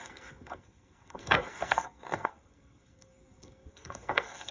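Paper pages of a paperback book being turned by hand: short soft rustles, with a cluster about one and a half seconds in and more near the end.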